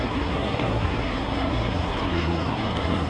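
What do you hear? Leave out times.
Steady street and riding noise picked up on a moving bicycle.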